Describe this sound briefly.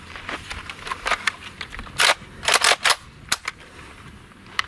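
VULKAN-M bullpup AK-pattern rifle firing unsuppressed through its muzzle brake.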